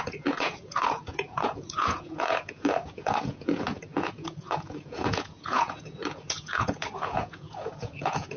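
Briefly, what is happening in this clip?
Close-up biting and chewing of hard dry clay chunks: many crisp crunches at an uneven pace.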